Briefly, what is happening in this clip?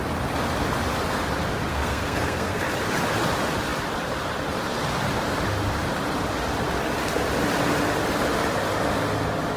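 Outboard motor of a small fishing raft running steadily over the water, under a rush of wind and water noise.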